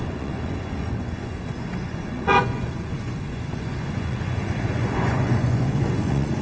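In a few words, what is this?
car horn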